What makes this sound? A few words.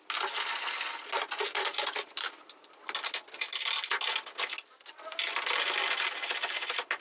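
ratchet wrench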